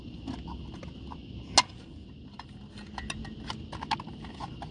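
Light clicks and taps of a metal fan-control box and its flexible metal conduit being handled, with one sharper click a little under two seconds in and a quick run of small ticks around three to four seconds in, over a steady faint high hiss.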